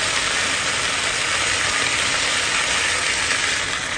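Chicken wings sizzling loudly in hot oil in a clay pot. Near the end, soda is poured in over them and the sizzle dies down.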